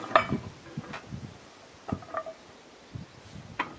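Sparse metallic clinks and knocks of a steel lever bar and log turner rolling a large log on a chainsaw mill's steel track. There are two sharp clinks at the start, two more about two seconds in, and one near the end.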